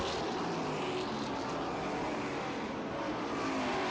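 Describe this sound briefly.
A pack of Outlaw Super Late Model stock cars racing around an oval, their V8 engines running hard without a break. The engine pitch rises and falls as the cars pass and go into the turns.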